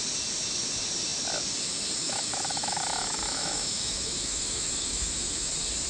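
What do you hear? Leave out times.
Steady high-pitched insect chorus, with a few short bird calls in the first part and two sharp taps of a kitchen knife on a wooden cutting board in the later part.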